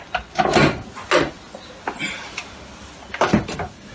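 A few sharp clicks and knocks from a screw being taken out and metal parts of a portable bandsaw and its base being handled on a workbench. The loudest comes about a second in, and two more come near the end.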